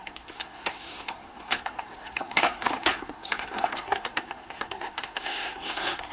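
Stiff clear plastic toy packaging being worked open by hand: a run of irregular crackles and clicks as the plastic is flexed and pried.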